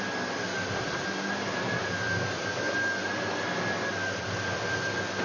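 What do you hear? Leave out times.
Miele Revolution 500 S556 cylinder vacuum cleaner running at high power while its electric powerhead is pushed back and forth over carpet: a steady rush of air with a high, steady whine.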